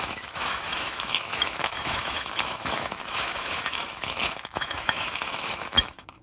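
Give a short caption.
A handful of small trinket charms, such as a little bell and a heart, being shaken and mixed together for casting.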